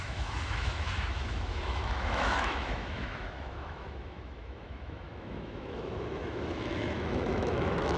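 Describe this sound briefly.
Eurofighter Typhoon jet fighter taking off on afterburner and climbing away: a loud, continuous jet rush whose level rises and falls as the aircraft turns and manoeuvres.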